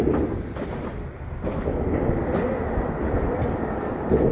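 Steady low rumble of traffic on the concrete road bridge overhead, with a few faint clicks.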